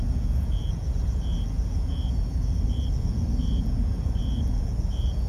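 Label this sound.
cricket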